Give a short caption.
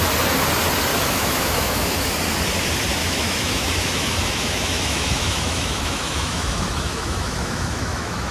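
Small rock cascade waterfall.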